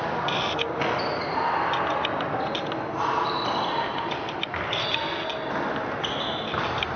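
Tchoukball play in a sports hall: repeated sharp ball impacts and short high squeaks of players' shoes on the hall floor, echoing, with voices murmuring in the background.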